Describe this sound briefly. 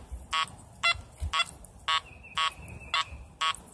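Makro Multi Kruzer metal detector's audio.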